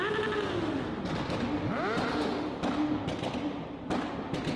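A supercar engine revved hard twice, each rev rising sharply and falling back, then settling into a steady note, with loud sharp bangs from the exhaust cracking in repeatedly.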